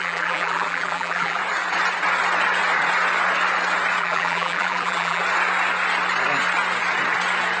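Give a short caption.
Audience applauding after a lecture.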